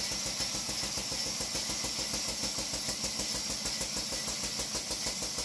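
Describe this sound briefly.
A vertical bandsaw with 48-inch wheels running and sawing a log lengthwise into a plank. It makes a steady high-pitched whine over a fast, even low throb.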